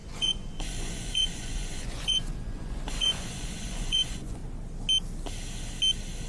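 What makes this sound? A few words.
heart monitor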